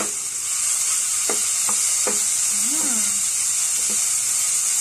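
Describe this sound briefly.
Diced vegetables sizzling in a hot frying pan while a wooden spatula stirs them, with a steady frying hiss and irregular scrapes and taps of the spatula against the pan.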